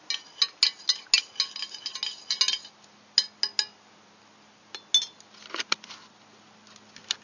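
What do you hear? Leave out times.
Metal teaspoon clinking against enamel camping mugs as tea is stirred, in several runs of quick, ringing clinks with short pauses between them.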